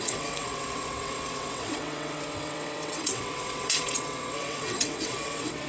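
A 3D printer running, its stepper motors giving a steady whine that jumps in pitch every second or two as the moves change. Over it come a few sharp clicks of small printed parts and a hex key being handled, the loudest about three and a half seconds in.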